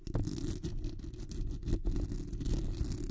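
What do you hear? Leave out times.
Long acrylic fingernails and fingertips scratching and rubbing directly on a condenser microphone's bare metal mesh grille. The result is a dense, continuous scratchy rustle over a heavy low rumble, with many quick scrapes and taps.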